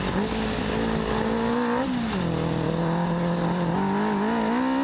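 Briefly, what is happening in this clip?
Off-road buggy's Suzuki 600 cc inline-four motorcycle engine driving the buggy over a rough grass track, heard close from on board. Its pitch keeps rising under throttle and dropping sharply as the throttle is lifted or a gear is changed.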